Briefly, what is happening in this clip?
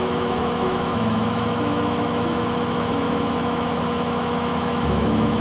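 Generator set's engine running steadily at a constant speed.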